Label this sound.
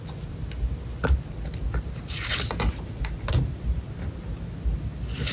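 trading cards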